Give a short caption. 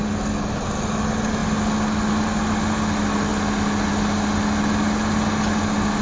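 A Hitachi hydraulic excavator's diesel engine runs steadily as it works.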